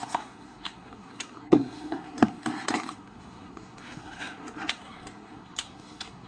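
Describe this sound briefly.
Close-miked eating.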